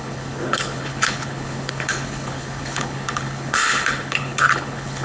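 Pliers gripping and working a fuse clip loose on a circuit board: scattered small clicks and ticks, with one sharp snap about three and a half seconds in as the part breaks away.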